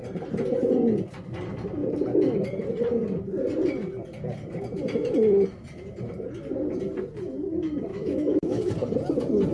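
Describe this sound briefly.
Buchon Rafeño pouter pigeon cooing: low coos, one after another with hardly a break, rising and falling in pitch.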